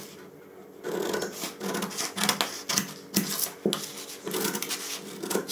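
Large tailor's shears cutting through suiting cloth along a chalk line: a run of irregular crisp snips and rasping cloth noise, starting about a second in.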